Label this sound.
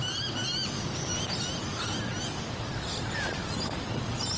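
bird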